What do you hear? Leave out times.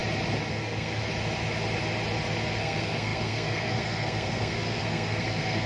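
Boat's diesel engine running steadily, a constant low hum under a loud even rush of engine, water and wind noise.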